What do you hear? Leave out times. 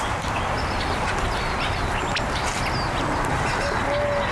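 Birds calling while feeding, over a steady background rush.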